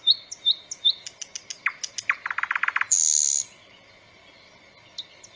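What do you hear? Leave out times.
Thrush nightingale singing.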